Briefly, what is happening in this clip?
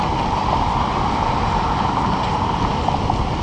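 Steady wind rushing over the microphone, mixed with tyre noise, from a bicycle ridden along a concrete sidewalk.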